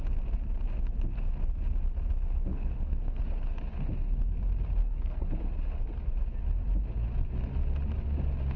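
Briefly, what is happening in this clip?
Heavy rain pelting a car's windscreen and body, heard from inside the cabin over the steady low rumble of the car driving on a wet road.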